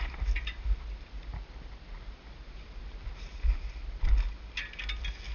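Mountain bike riding down a rough dirt singletrack, heard from a camera on the bike: a low rumble from the trail with scattered clicks and rattles of the bike, the loudest knocks about four seconds in.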